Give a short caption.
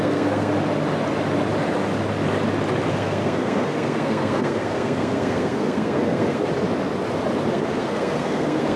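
Waves and surf washing, with wind rushing over the microphone.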